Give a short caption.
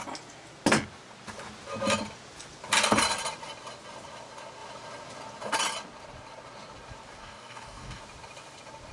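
A few sharp metallic clinks and knocks from steel wire, pliers and a tin can being handled on a plastic bucket.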